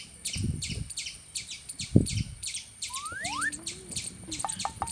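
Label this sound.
birds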